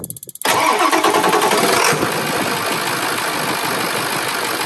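A Ford 7.3-litre V8 diesel is cranked by its starter on two lead-acid batteries, drawing over 600 amps. The cranking starts suddenly about half a second in, with a fast, even pulsing. From about two seconds in a steady engine sound follows, which the tagger reads as the engine starting and idling.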